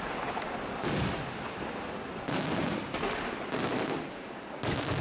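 Aerial firework shells bursting: a run of about five loud booms a second or so apart, each trailing off in a rumbling echo.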